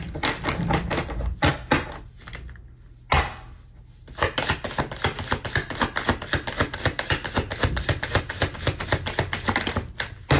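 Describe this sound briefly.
A deck of tarot cards being handled: a few sharp taps and a brief slide of cards.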